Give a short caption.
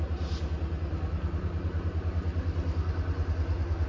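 Train locomotive's engine rumbling steadily, growing gradually louder as the train approaches.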